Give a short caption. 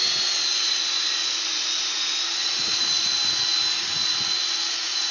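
Angle grinder running with a wire wheel against an old steel flat file: a steady high motor whine over the hiss of the wire bristles scouring the metal.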